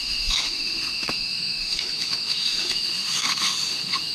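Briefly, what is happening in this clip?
Steady high drone of insects in the forest canopy, with scattered sharp clicks and knocks of bamboo and cord being handled against the tree trunk.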